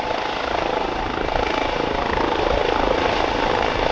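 Eurocopter EC135 P2+ police helicopter hovering low, its twin Pratt & Whitney PW206B turboshaft engines and rotors running steadily with a fast, even blade beat.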